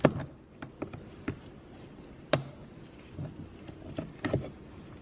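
Plastic trim removal tool prying at the window switch in a BMW E46 rear door panel: a scattering of sharp plastic clicks and taps, the two loudest about a quarter second in and about two and a half seconds in.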